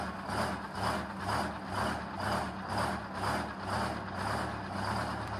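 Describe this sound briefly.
GM PD-4501 Scenicruiser bus's diesel engine running in the open rear engine bay.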